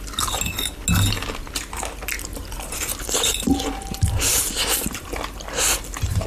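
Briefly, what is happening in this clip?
Close-miked eating sounds: a fork clinking and scraping on a plate of noodles and fingers working rice on a steel platter, with many sharp irregular clinks and stretches of chewing.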